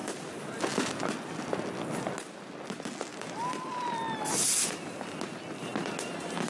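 New Year's Eve fireworks and firecrackers banging irregularly, many sharp reports in quick, uneven succession. A short whistle, falling slightly, sounds about three and a half seconds in, and a loud hiss about four and a half seconds in.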